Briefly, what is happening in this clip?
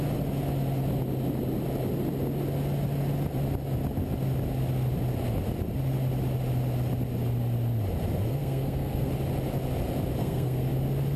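Kawasaki Z1000SX motorcycle's inline-four engine running under way, its revs rising and falling with the throttle through the bends, under heavy wind and road rush on the bike-mounted camera.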